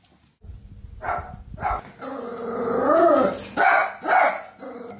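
A dog growling and barking: a low rumbling growl starts about half a second in, then pitched rising-and-falling vocalising with two loud sharp barks in the middle.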